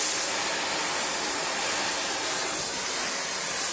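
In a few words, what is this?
gas torch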